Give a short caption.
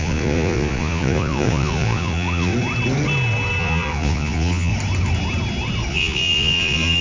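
A procession of motorcycles and a quad riding slowly past, engines running.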